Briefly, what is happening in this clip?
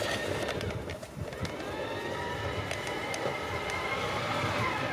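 LGB garden-railway locomotive running along snow-covered track: a motor whine that rises and falls in pitch several times, with scattered light clicks.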